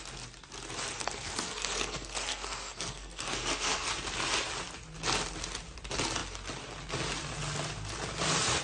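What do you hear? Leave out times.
Crinkly gold metallic wrapping of a Ferrero Rocher chocolate Easter egg crinkling and crumpling as it is pulled off and bunched up by hand, in a long run of irregular crackles.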